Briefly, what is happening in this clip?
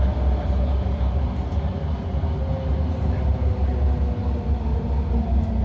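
MTR Tung Chung Line A-Train electric multiple unit running and braking into a station: steady wheel and running rumble, with the traction motor whine falling in pitch as the train slows.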